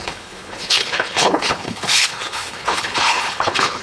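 Pages of a picture book being turned and smoothed flat by hand: several short papery rustles and swishes.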